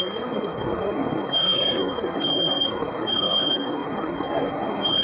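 Smoke alarm sounding its evacuation pattern, set off by a fire burning in the room: a piercing high beep of about half a second, three beeps to a group with a longer pause between groups.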